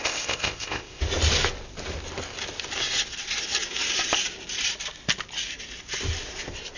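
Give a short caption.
Hands crumbling and rubbing blocks of reformed gym chalk into powder: dry crunching and gritty rustling, with irregular sharp snaps as pieces break.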